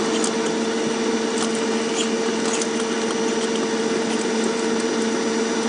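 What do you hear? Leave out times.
Metallic clicking and clinking of a torque wrench and socket working the head-stud nuts on a Duramax diesel cylinder head.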